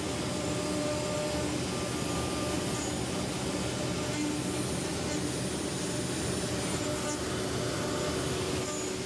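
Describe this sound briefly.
CNC router spindle running steadily with a whine while its small carving bit mills a wooden block, roughing out a stepped 3D relief.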